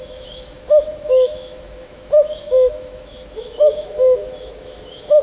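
Common cuckoo calling its two-note "cu-coo", a higher note dropping to a lower one, repeated about every one and a half seconds. Faint high chirps sound behind it.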